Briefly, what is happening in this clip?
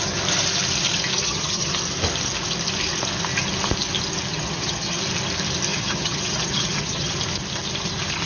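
Whole flour-dusted fish shallow-frying in hot oil in a pan: a steady, dense crackling sizzle.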